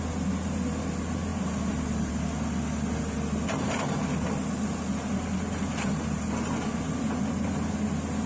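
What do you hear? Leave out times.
A Tata Hitachi EX210LC tracked excavator's diesel engine runs steadily under load as the machine digs through landslide rubble.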